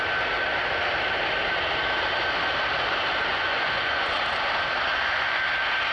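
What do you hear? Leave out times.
Antonov An-124's four turbofan engines running as the freighter moves on the runway.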